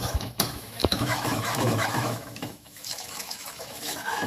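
Steel ladle scraping and knocking in a kadai as it stirs thick masala gravy, with a few sharp knocks in the first second, then water poured into the gravy.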